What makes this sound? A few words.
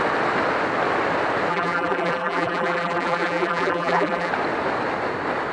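stream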